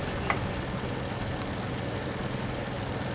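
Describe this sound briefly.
Vintage tractor engine running steadily.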